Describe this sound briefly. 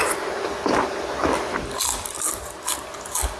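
A man chewing and crunching mouthfuls of papaya salad and fried grasshoppers, with many short crisp clicks from the crunchy food.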